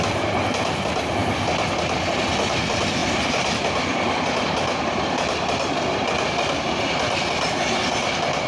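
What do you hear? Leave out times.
A passenger train rolling past close by.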